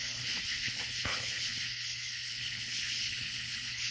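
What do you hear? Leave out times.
Night insects calling.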